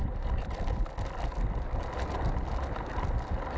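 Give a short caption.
Wind buffeting a bicycle-mounted camera's microphone while riding, a heavy steady rumble.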